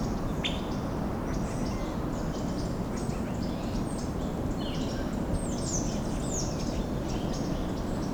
Soundscapes > Nature
morning birds-sweet springs-11.29.25
Birds of a wide variety of species greet the day in a grove of Eucalyptus globulus trees along the bay in Los Osos, California.
birds, birdsong, field-recording